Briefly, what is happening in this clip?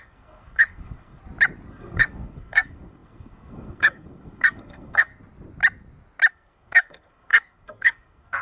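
Junglefowl hen's lure call.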